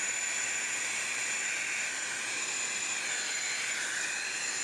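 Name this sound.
vacuum cleaner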